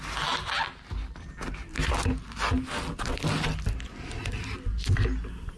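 Handling noise of a fishing rod in its cloth sleeve and a torn cardboard shipping tube: scraping and rustling with several sharp knocks, the loudest about five seconds in.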